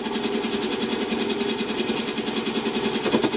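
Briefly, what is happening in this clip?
Metal lathe running under power, its turning tool taking a cleanup cut along the outside diameter of a bar blank. A steady machine drone with a fast, even pulse.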